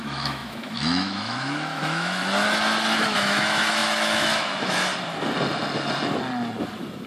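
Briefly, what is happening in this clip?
Suzuki Samurai engine revving under load as the 4x4 climbs a snowy slope.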